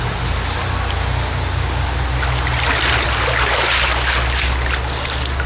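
Pool water splashing and streaming as a swimmer climbs up the pool steps and out of the water, loudest about three and a half seconds in, over a steady low hum.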